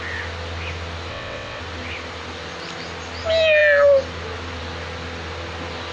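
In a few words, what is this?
cat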